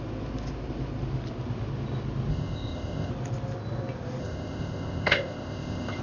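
Steady low background hum, with faint handling clicks and one sharper click a little over four and a half seconds in, as a grease tub and a pump bearing are set down and picked up.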